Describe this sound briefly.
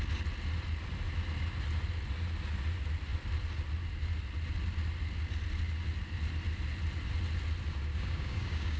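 Ducati Multistrada motorcycle cruising at a steady pace, its V-twin engine running under a heavy, constant low rush of wind on the bike-mounted microphone.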